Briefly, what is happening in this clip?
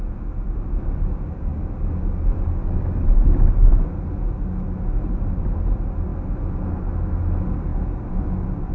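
Road noise inside a moving car's cabin: a steady low rumble of tyres and engine.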